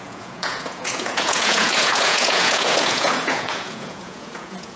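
Audience applauding briefly: the clapping starts about half a second in, swells, and dies away by about three and a half seconds in, after a single sharp knock just before it.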